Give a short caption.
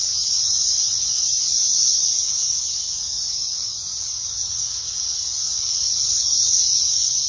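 Dense chorus of cicadas in a tree.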